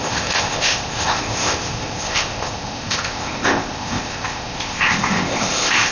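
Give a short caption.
Rustling and light knocks of a tall boot being pulled up the leg over the trousers, in irregular short swishes.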